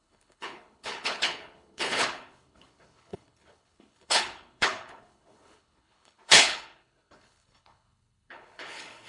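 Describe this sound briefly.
Laser-cut steel ribs of a modular welding table being slid together and set into the slots of its steel top: irregular metallic clanks and knocks with short scrapes of plate sliding on plate.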